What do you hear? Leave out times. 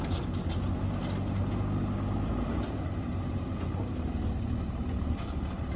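JCB 3DX backhoe loader's diesel engine running steadily as the machine works its front bucket through soil and rubble.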